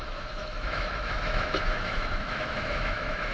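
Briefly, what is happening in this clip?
Wind rumbling on the microphone of a camera riding on a stand-up paddleboard on open sea, with water splashing around the board.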